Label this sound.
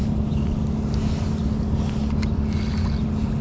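boat motor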